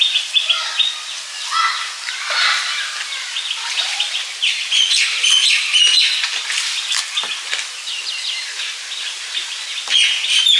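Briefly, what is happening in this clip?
Songbirds chirping and calling, with rapid, high trills repeating over and over and several calls overlapping.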